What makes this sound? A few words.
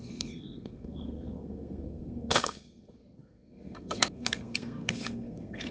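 air rifle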